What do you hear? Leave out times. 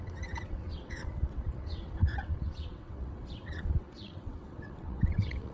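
Rainbow lorikeets calling.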